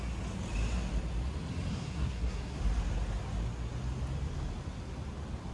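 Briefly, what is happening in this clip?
Street traffic.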